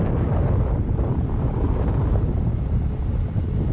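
Wind rushing over the microphone of a camera on an electric unicycle moving at speed, a loud, steady low rumble.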